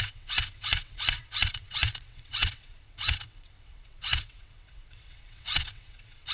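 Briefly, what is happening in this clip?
Airsoft electric guns firing: sharp, clicky shots in strings and bursts.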